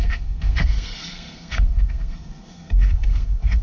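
Caulking gun being worked along a seam: a few sharp clicks over spells of low rumbling handling noise.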